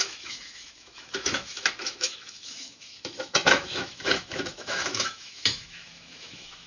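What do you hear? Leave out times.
Screwdriver working screws out of a sheet-steel hard-drive bracket, with irregular metallic clicks, ticks and scraping, broken by a couple of short pauses, along with the clatter of the metal drive cage being handled.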